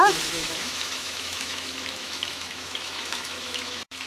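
Sliced onion sizzling in hot mustard oil in a flat iron tawa: a steady frying hiss.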